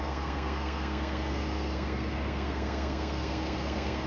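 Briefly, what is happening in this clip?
Large engine running steadily: a loud, even, low drone with a steady hum above it.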